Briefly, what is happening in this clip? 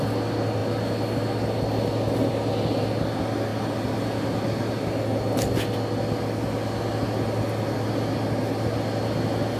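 Bissell CleanView vacuum cleaner running steadily, a constant motor drone with a faint high whine.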